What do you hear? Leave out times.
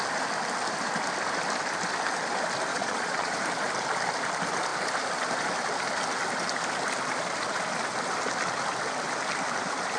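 Small mountain creek running over rocks, a steady rush of flowing water with trickling from a little cascade.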